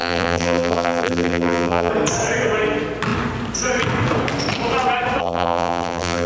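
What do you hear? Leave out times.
Basketball game in a gym: a ball dribbled and bouncing on the hardwood floor, with many short strikes, while players' voices carry on over it, echoing in the large hall.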